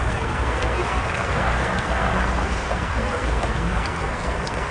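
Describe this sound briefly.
Small shallow stream running steadily, a continuous rushing babble of water.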